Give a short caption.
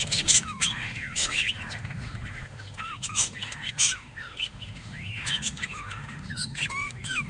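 A colony of budgerigars chattering nonstop, with many short, overlapping chirps and sharper calls.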